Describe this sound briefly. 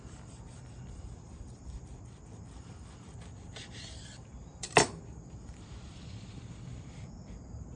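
Chef's knife sawing slowly through a toasted flour-tortilla burrito on a plastic cutting board, a faint scraping rustle.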